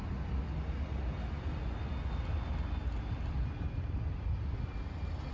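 Double-decker city bus running past close by: a steady, loud, low engine rumble with road noise.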